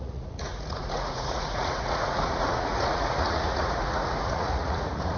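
Audience applauding, starting suddenly about half a second in and then keeping up at a steady level.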